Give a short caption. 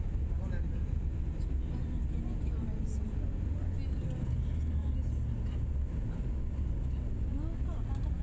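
Steady low rumble of a bus's engine and tyres on the road, heard from inside the moving cabin.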